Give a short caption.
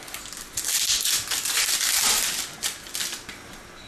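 Shrink-wrap being torn off a box of 2022 Panini Elements Football cards and the cardboard box opened by hand.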